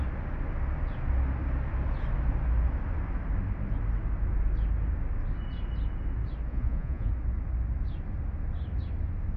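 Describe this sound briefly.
Outdoor ambience: a steady low rumble with a few short bird chirps scattered through it.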